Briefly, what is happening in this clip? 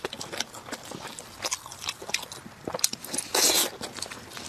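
Close-miked eating: a person chewing and biting pieces of glazed roast meat, many irregular sharp clicks and crunches, with the meat torn apart by gloved hands.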